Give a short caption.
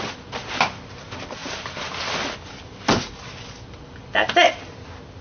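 Bugaboo Stardust travel cot being folded by hand.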